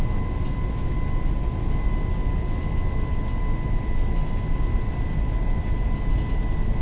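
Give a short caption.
Interior of a Volvo B9TL double-decker bus on the move, heard from the upper deck: a steady, loud diesel engine and road rumble.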